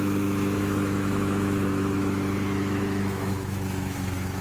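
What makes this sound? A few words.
lawn mower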